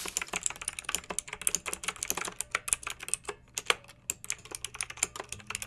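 Rapid, irregular clicking, several clicks a second, starting after a brief silence at the beginning.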